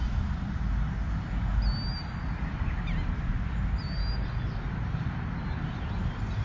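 Wind rumbling on the microphone, with a bird giving a short high call a few times, about two seconds apart.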